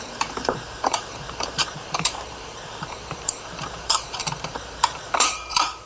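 Automatic 45 rpm record changer cycling at the end of a record: a run of irregular mechanical clicks and clacks as the tone arm lifts and swings off the disc, the last few with a short metallic ring.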